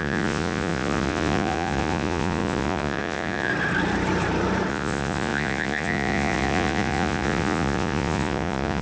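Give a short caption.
Go-kart engines running and revving as the karts are driven round the track.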